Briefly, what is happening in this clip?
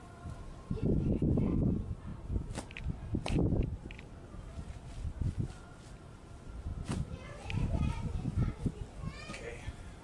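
A garden spade driven into cold clay soil and levered to lift a clump of lamb's ear.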